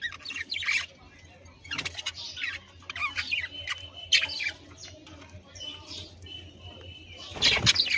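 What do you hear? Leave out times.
A flock of budgerigars chirping and chattering in rapid, dense warbles.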